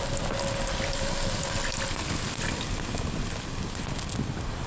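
Broth and balsamic vinegar sizzling and steaming in a hot cast-iron skillet of apples and onions as the pan is deglazed, a steady hiss with sharp pops and clicks every half second or so.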